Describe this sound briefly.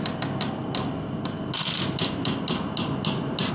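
Lego plastic pieces and a mini-doll figure being handled: a run of small clicks and taps.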